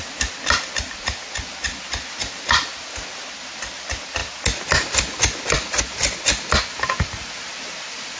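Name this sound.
chopping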